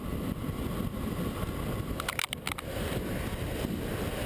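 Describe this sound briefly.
Wind and tyre noise on a road bike descending fast on smooth pavement, picked up by a GoPro hung under the handlebars.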